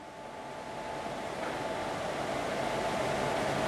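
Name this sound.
train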